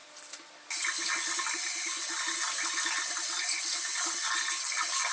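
Water running from a tap into a sink, starting suddenly about half a second in and running steadily, as a black-sugar face scrub is rinsed off.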